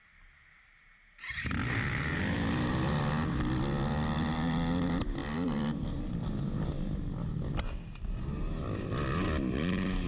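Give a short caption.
Off-road dirt bike engine racing under hard throttle, its pitch rising and falling over and over as the rider shifts and rolls on and off the gas.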